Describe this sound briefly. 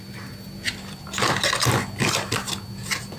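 Cosmetics being handled.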